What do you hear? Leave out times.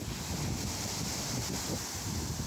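Small sea waves breaking and washing up the sand at the shoreline.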